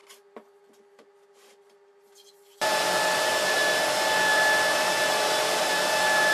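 A few faint clicks and knocks, then about halfway through a Shaper Origin handheld CNC router, with a dust extraction hose attached, starts abruptly and runs steadily: a loud, even rush of air with a high whine.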